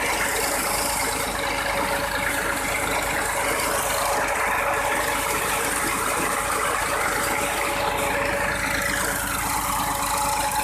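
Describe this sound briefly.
Engine driving a tube well pump running steadily, with water gushing from the outlet pipe.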